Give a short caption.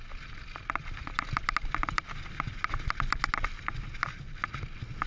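Mountain bike riding a bumpy dirt singletrack: a steady low rumble of tyres and wind under a constant, irregular rattle of clicks and knocks from the bike.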